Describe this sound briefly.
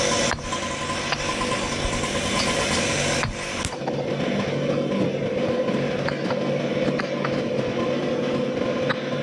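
An engine running steadily, with a few sudden breaks.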